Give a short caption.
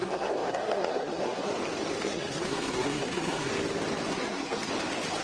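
Live-steam ridable-scale Shay locomotive running along the track: a steady mix of wheels on rail and running gear, with many small clicks.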